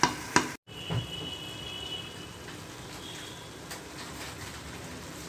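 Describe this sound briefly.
Meat and chopped onions sizzling in hot oil in an aluminium pressure cooker, a steady crackling hiss.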